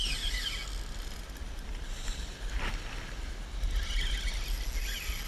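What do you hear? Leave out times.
Wind buffeting the microphone as a low rumble.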